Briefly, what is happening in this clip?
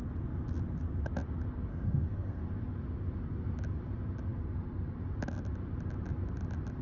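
Steady low rumble of road and engine noise heard from inside a moving car.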